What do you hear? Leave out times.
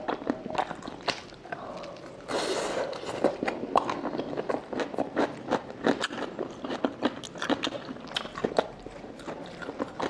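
Close-miked eating sounds: a person slurping spicy momo soup and chewing with many small wet mouth clicks.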